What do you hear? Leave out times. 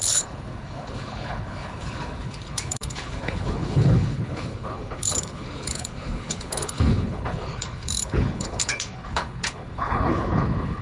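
Brunswick pinsetter running through its cycle: a steady low mechanical rumble with irregular metal clanks and clicks from its moving parts.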